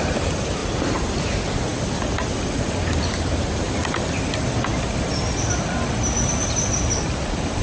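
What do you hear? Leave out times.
Steady high-pitched insect drone in the background, with faint outdoor ambience and a few scattered light clicks and knocks.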